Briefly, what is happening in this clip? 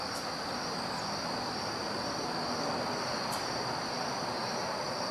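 Woodland ambience: a steady, pulsing chorus of crickets over a low rushing background that slowly fades and swells again.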